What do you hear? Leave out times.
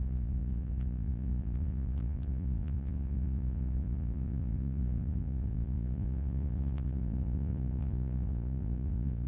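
Cabin noise of a Korean Air Airbus A380 during takeoff and climb: a steady, loud low rumble of jet engines and airflow heard from inside the economy cabin.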